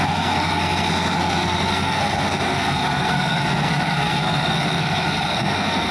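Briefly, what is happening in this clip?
Caterpillar D8L bulldozer's V8 diesel engine running steadily at idle, with a steady high whine over the low engine note.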